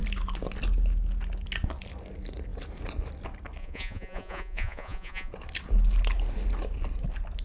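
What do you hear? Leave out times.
Close-up eating sounds of chicken curry with rice eaten by hand: many crisp crunching bites and chewing clicks, with a low rumble coming in now and then.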